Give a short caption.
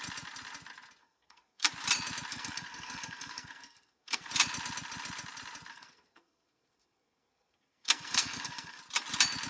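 Small four-stroke gas engine of a Predator 1-inch water pump being started at half choke: several recoil-pull tries that crank and fail.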